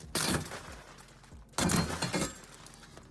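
A steel pry bar smashing into a Honda Civic's door window, with glass breaking: two heavy blows about a second and a half apart.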